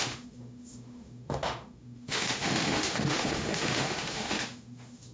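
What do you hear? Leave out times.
Plastic grocery bags rustling and crinkling in irregular bursts as items are pulled out, with light clicks and knocks of small plastic yogurt cups being handled.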